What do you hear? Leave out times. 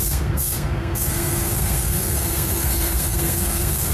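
Steady low rumble and hum of the spray booth's ventilation running throughout.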